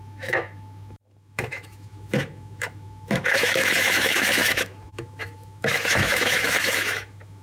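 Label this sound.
stirring spoon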